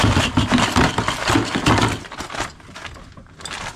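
Crinkling and rustling of a waterproof dry bag being handled and emptied, with small items clattering into a plastic tub. It is busiest for the first two and a half seconds, then dies down.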